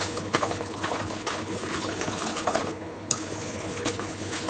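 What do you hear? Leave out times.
Wire balloon whisk stirring cake flour into a wet egg mixture in a stainless steel bowl.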